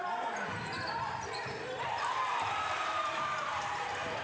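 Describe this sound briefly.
Basketball game noise in a gym.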